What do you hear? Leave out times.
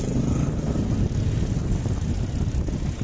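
Steady low rumble of wind and tyre noise on a bicycle-mounted camera while riding on a paved street.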